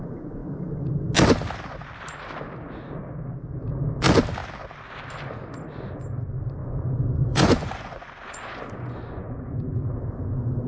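Three shots from a .30-06 hunting rifle, about three seconds apart, each followed by a short echo and, about a second later, a faint high metallic click.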